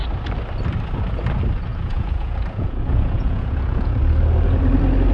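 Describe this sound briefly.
Mahindra Thar being driven, its engine running with a steady low rumble over wind and tyre noise.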